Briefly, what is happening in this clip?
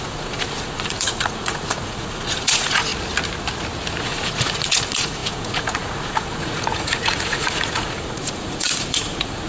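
Dry dead wood snapping and cracking as branches and twigs are broken by hand for firewood, heard as scattered sharp snaps, with sticks knocking together and dry leaf litter rustling.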